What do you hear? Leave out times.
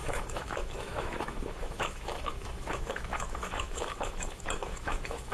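Close-up chewing of spicy stir-fried pork intestine (sundae gopchang bokkeum) with glass noodles.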